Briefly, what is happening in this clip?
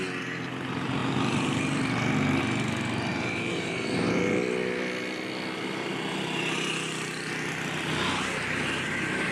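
A string of vintage motorcycles riding past one after another, their engine notes rising and falling in pitch as each one goes by.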